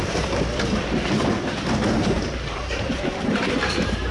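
Wheeled shopping carts rattling as they roll over a hard floor, with goods clattering and knocking against each other, over a steady low hum.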